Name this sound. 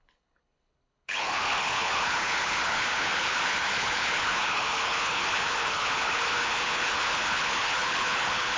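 angle grinder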